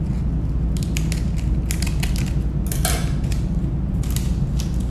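Scissors snipping open a plastic seasoning sachet, with sharp clicks and crinkles, and a louder rustle about three seconds in as the sachet's seaweed-and-sesame flakes are shaken out. A steady low hum runs underneath.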